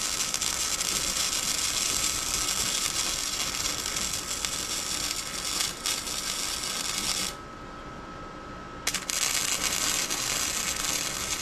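Arc welding a joint on a steel exhaust pipe: the arc sizzles steadily in two long runs, with a break of about a second and a half near the middle. A faint steady high whine runs under it throughout.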